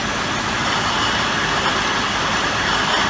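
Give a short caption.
Krones Lavatec KD-2 double-ended bottle washer running: a steady, loud industrial whir and rush with faint high whines laid over it.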